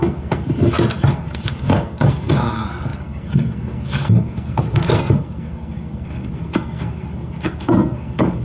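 Survival gear and a plastic first-aid pack being put back into a lifeboat's metal equipment box: a run of clattering knocks and rustles, the loudest about halfway through, then two more knocks near the end.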